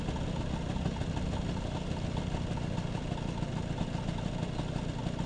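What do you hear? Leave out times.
Vespa P150S scooter's single-cylinder two-stroke engine running steadily at idle.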